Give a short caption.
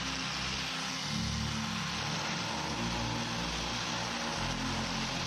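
Electric angle grinder running steadily, its abrasive disc grinding the edge of a PVC board.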